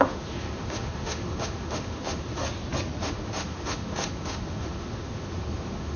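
Kitchen knife cutting a carrot on a cutting board on the diagonal (sifflet cut): two sharp knocks, then about a dozen evenly spaced chops at roughly three a second, stopping about four and a half seconds in.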